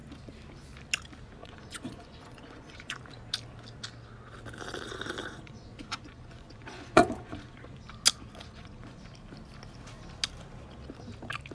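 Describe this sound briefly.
Close mouth sounds of raw shrimp with chili sauce being eaten: wet chewing, lip smacks and sharp clicks scattered throughout.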